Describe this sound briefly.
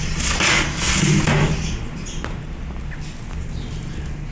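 Kitten meowing.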